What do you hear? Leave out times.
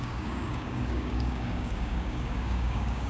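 Roadside ambience.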